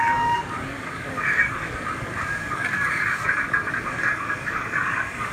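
Steady indistinct hubbub of a crowded exhibition hall, with a brief whistle-like tone right at the start.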